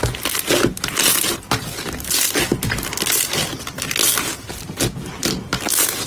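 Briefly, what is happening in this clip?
Hands squishing and pressing slime.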